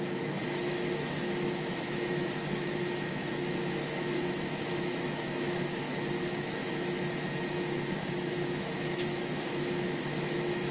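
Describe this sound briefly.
Steady cabin noise inside an Airbus A320-232 on the ground: its IAE V2500 engines running at idle together with the cabin air conditioning, a constant rushing hum with several unchanging tones.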